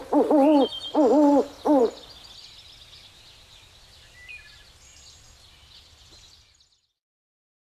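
Owl hooting: a quick series of four or five hoots over the first two seconds, each bending in pitch, followed by a faint hiss that fades away.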